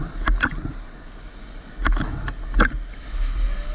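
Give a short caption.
Sea water sloshing and splashing against a GoPro in a waterproof housing held at the surface, with a low rumble of surf and many short splash clicks.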